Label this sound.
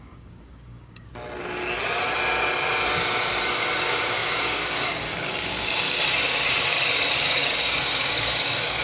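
rotary polisher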